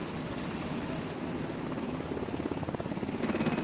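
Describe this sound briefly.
Israeli Air Force UH-60 Black Hawk helicopter running close by, a loud steady rush of rotor and turbine with a rapid rotor beat.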